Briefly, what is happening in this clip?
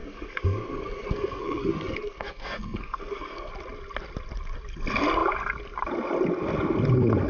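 Water gurgling and sloshing around a handheld action camera as it dips in and out of the sea, heard muffled while under water, with splashes at the surface.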